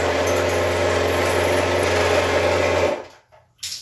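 Fairywill sonic electric toothbrush buzzing steadily while teeth are brushed, switching off suddenly about three seconds in; a couple of soft knocks follow.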